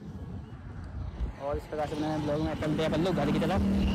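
Road traffic noise on a bridge, with a person's voice talking loudly from about one and a half seconds in.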